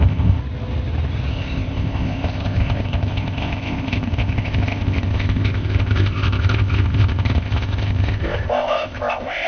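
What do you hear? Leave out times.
Loud small-block Chevy V8 in a gasser-style Chevrolet hot rod running at low speed with a steady, heavy beat.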